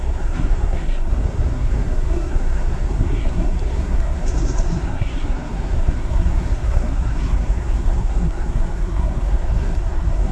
ICE station, Limburg an der Lahn, Deutschland - high speed train
quiet station ambiance, then a ICE3 train rushes through at high speed
(Sony PCM D50, Primo EM172)